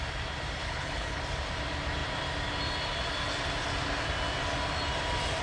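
Class 66 diesel-electric freight locomotive, with its two-stroke V12 engine, running in the distance as it approaches hauling coal wagons. It makes a steady low rumble, with faint steady whines above it.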